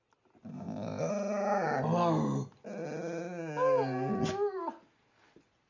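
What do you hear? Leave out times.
Black Labrador 'talking': two long, drawn-out growling moans that rise and fall in pitch.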